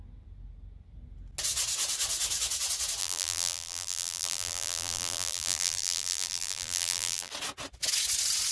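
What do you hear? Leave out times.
Sandpaper rubbed by hand back and forth along a steel handsaw blade, scouring off rust.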